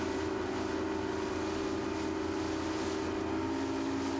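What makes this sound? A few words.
motorboat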